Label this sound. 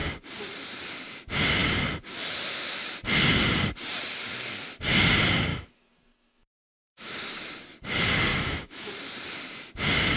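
breathing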